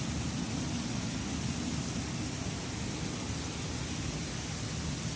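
Steady rain falling on tarpaulin sheeting overhead: an unbroken rushing noise, heaviest in the low end.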